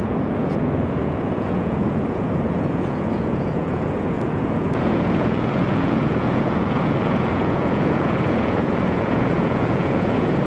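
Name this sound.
aircraft engine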